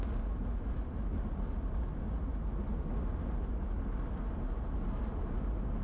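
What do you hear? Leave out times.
Steady low rumble of a car's engine and tyres heard from inside the cabin while driving.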